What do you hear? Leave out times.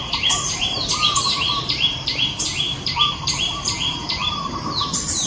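Birds calling.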